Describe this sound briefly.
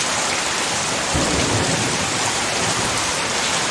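Heavy rain falling steadily.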